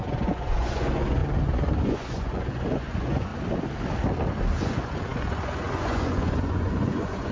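Helicopter passing low overhead, its main rotor beating fast and evenly over the engine noise. Wind buffets the microphone in gusts.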